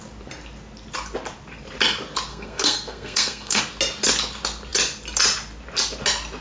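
Eating sounds at a fufu and soup meal: a run of short, sharp sounds, roughly two a second, starting about half a second in.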